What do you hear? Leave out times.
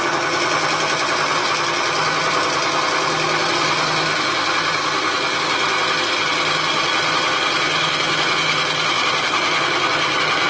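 Gouge cutting a spinning leylandii (conifer) bowl blank on a wood lathe, a steady rasping cut over the running lathe.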